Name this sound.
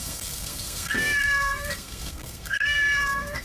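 cat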